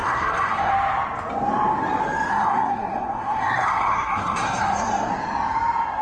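Many voices screaming in panic: long, wavering, high-pitched cries that overlap one another.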